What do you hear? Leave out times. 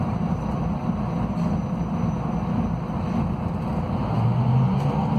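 Scania DC13 inline-six diesel of a rear-engined coach running under way, heard inside the passenger cabin over road and tyre noise, its note shifting slightly with speed.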